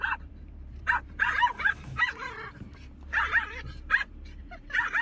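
Small dog barking in short, high-pitched yaps, in clusters of one to four, at moving windshield wipers.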